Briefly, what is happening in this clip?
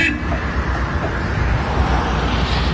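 Cat 962K wheel loader's diesel engine running in a steady low rumble as the bucket is lowered to the ground.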